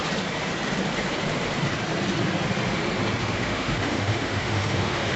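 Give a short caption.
Tri-ang OO-gauge model steam locomotive hauling a train of wagons around the layout: a steady rushing rattle of small wheels on the track and the running motor.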